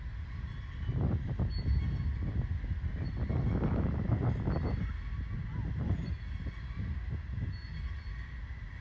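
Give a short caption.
BNSF freight cars rolling past on the rails.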